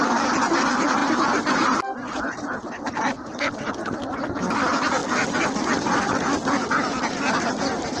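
A large flock of domestic ducks quacking together as they walk, many overlapping calls at once. The quacking drops off abruptly about two seconds in and builds back up a couple of seconds later.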